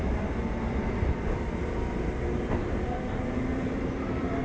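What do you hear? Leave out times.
Interior running noise of a TRA EMU400 electric multiple unit.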